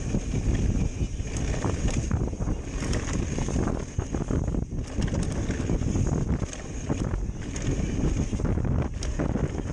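Wind buffeting the microphone as a mountain bike descends a dirt trail at speed, over tyres rolling on dirt, with frequent short clicks and knocks as the bike goes over bumps.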